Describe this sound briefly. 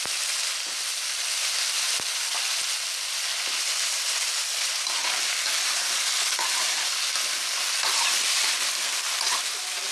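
Raw potato cubes frying in hot oil in a karahi: a steady loud sizzle.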